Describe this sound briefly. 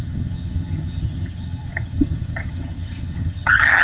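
Kingfisher chicks giving harsh, rasping calls.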